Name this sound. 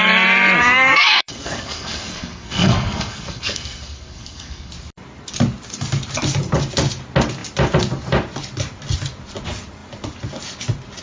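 animal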